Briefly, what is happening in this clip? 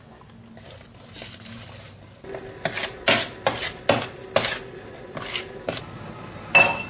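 Light clatter of a plastic bowl and lid being handled on a counter, with a steady hum under it for a while.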